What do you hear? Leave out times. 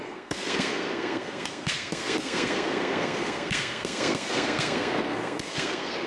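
Fireworks display: aerial shells bursting in a rapid, continuous string of sharp bangs and crackles.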